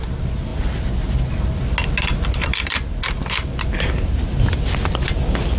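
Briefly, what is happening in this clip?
Handling noise from fingers on the recording phone: irregular clusters of small clicks and rubbing scrapes, in quick runs with short pauses between them.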